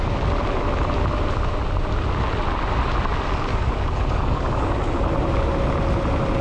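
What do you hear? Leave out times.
Wind buffeting the camera microphone over the rolling noise of mountain-bike tyres on asphalt during a fast descent.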